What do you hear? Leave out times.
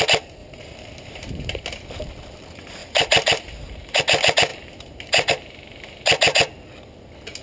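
Airsoft electric rifle firing five short bursts of rapid shots.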